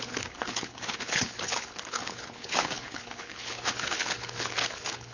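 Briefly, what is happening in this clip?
Australian labradoodle puppies eating wet canned food from a stainless steel bowl: irregular crinkling of the newspaper beneath them and sharp clicks and rustles throughout.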